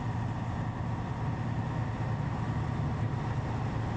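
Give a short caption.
Diesel engine of a Nissan Diesel–chassis Tadano truck crane pulling under load up a hill.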